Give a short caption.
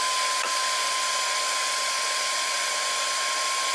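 Scattered small clicks and taps as the plastic housing and metal contacts of a water heater thermostat are handled and taken apart, over a steady mechanical whir with a faint high tone.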